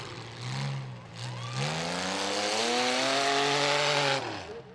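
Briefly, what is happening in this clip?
Engines of several demolition derby cars revving up and down again and again.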